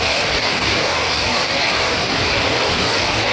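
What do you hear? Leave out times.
A small mountain waterfall spilling in several steps over boulders into a pool: a steady rush of falling water with no change.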